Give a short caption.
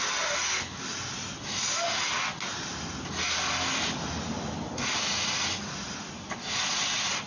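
Two people blowing up latex balloons.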